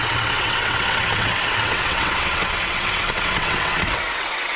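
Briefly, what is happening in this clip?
A power tool running loud and steady.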